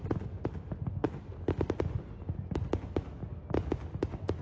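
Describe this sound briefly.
Aerial fireworks shells bursting in a dense, unbroken barrage.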